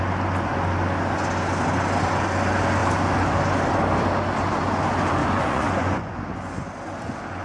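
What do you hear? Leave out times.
Demolition excavator's diesel engine running steadily with a low hum.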